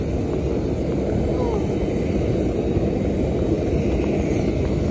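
Wind rushing on the microphone over the steady drone of a nearby regional jet on the apron.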